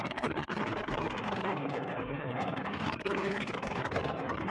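Open-wheel single-seater race car's engine running as it passes on the track, mixed with heavy wind buffeting on the microphone.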